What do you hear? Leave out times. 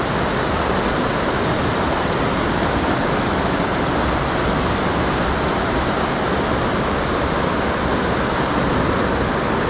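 Stream water rushing steadily over rocks in a shallow riffle, an unbroken hiss of flowing water.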